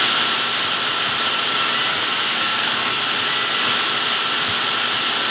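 Steady hiss of room tone with a faint thin steady whine and no distinct sound events.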